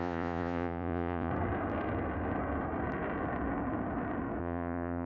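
Mitsubishi F-2 fighter's single F110 turbofan in afterburner, climbing away after takeoff. The jet noise fades steadily, and its hiss dulls about a second in as the aircraft draws off, leaving a low rumble.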